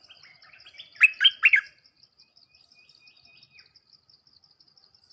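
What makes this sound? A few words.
bulbul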